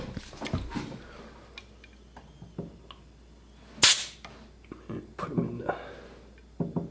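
Pneumatic pin nailer firing once, a single sharp pop about four seconds in, as it pins a strip of bead moulding to wood. Lighter knocks and clicks come from the tool and its air hose being handled.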